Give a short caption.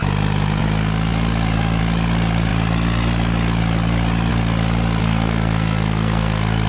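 Farmtrac tractor's diesel engine running steadily at a fairly constant speed.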